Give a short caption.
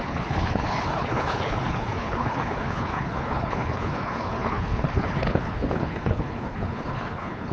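Steady road noise of a moving vehicle, a low rumble with wind on the microphone and small scattered knocks.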